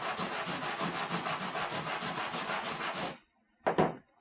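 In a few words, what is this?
scrubbing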